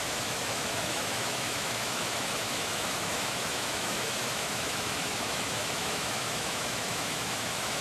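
Waterfall pouring from a rock wall into a pool, a steady, even rush of splashing water.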